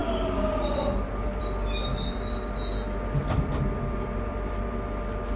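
Jubilee Line tube train braking into a station: the traction motors' whine falls in pitch and levels off about a second in, with faint high squeals from the wheels and brakes. A short clunk comes about three and a half seconds in as the train comes to rest, then the steady hum of the standing train's equipment.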